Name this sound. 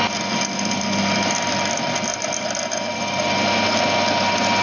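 metal lathe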